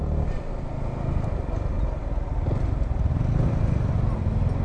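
Yamaha R15 V4's single-cylinder 155 cc engine running under way, with wind and road noise, as the bike slows from cruising to a crawl.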